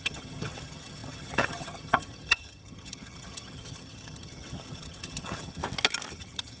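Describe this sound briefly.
Kindling campfire crackling, with irregular sharp pops and snaps from burning split wood.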